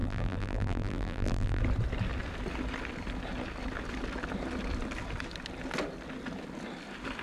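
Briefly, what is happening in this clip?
Mountain bike ridden over a rocky, rooty trail: wind rumbling on the camera microphone, with scattered clicks and knocks of the bike rattling over rocks.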